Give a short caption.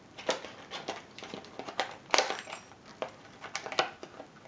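Stiff plastic blister packaging crackling and snapping as a brass padlock is worked out of it, with scattered sharp clicks.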